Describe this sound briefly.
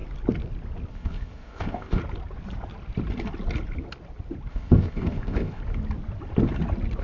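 Water lapping and knocking against a small boat's hull, with scattered knocks.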